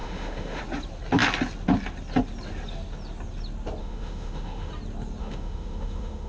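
Three sharp knocks about half a second apart, the first loudest, from concrete hollow blocks being laid and set into place on a block wall.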